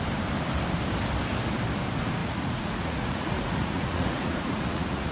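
Rough surf breaking over shoreline rocks: a steady, even rush of crashing waves and churning foam.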